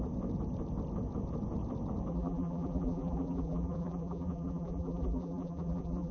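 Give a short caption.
Tow truck's engine idling steadily, a low even rumble heard inside the cab.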